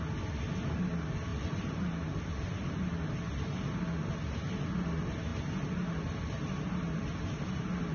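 Veneer reeling machine running steadily as it winds a sheet of dried veneer onto its reel. A loud, even machine noise, with a low hum that pulses at a regular beat.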